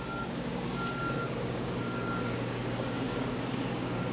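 A truck's reversing alarm beeping about once a second over the steady hum of a running truck engine, with one sharp knock near the end.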